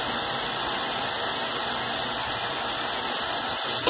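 Water pouring in thin streams from a plastic measuring jug into a bucket of foamy liquid soap: a steady splashing hiss.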